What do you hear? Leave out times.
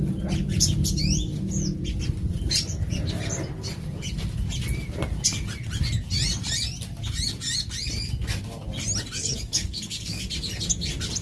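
A group of caged olive-backed sunbirds (sogon) giving thin, high chirps and twitters back and forth, mixed with quick clicks and wing flutters as they hop around their cages. A faint low hum runs underneath.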